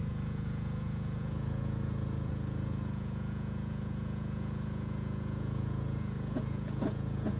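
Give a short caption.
Small gasoline engine of a Central Machinery towable backhoe running steadily as the hydraulic arm works a tree stump.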